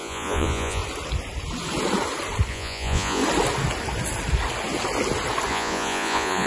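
Small waves lapping on the lake shore in a steady wash, with irregular gusts of wind buffeting the microphone.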